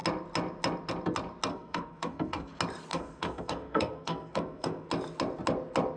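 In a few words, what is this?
hammer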